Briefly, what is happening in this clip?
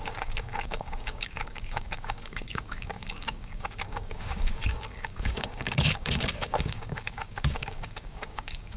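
Close-miked chewing of a mouthful of perilla-leaf wrap filled with stir-fried pork intestines: steady soft wet chewing and small mouth clicks.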